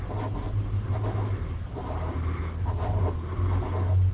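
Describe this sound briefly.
Hornady seater die body being turned by hand in its threaded Lock-N-Load bushing: faint, repeated scratchy rasps of steel threads and fingers on the knurled die, in short turns, over a steady low hum.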